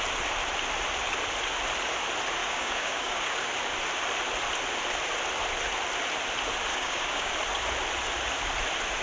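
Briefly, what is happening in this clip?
Steady rushing of fast-flowing floodwater, an even, unbroken hiss.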